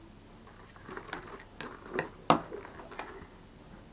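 Gille GTS V1 full-face motorcycle helmet being handled, with a run of clicks and knocks as its visor is raised; the sharpest click comes about two and a half seconds in.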